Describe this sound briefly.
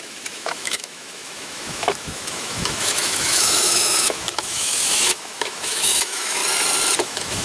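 Cordless drill running in several short trigger-pulled runs, driving bolts into a steel bracket.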